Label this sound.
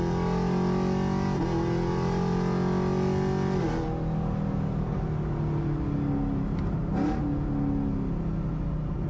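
car engine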